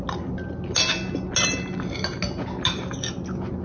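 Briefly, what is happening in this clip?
Metal cutlery clinking and scraping against a ceramic plate and bowl while eating: irregular sharp clinks, some ringing briefly, over a low steady hum.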